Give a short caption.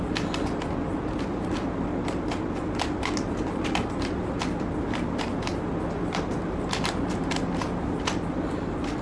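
Plastic 3x3 Rubik's cube being turned quickly by hand: a fast, irregular run of clicks and clacks as the layers snap round, a few turns sharper than the rest.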